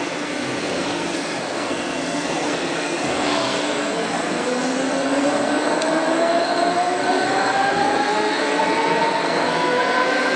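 Hessapp VDM 1000 vertical turning center machining a railway wheel: steady machine noise with a whine that rises slowly in pitch from about three and a half seconds in.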